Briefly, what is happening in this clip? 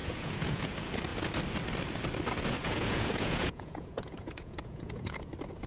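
Light clicks and taps of thin wooden jigsaw puzzle pieces being picked up, slid and set down on a table.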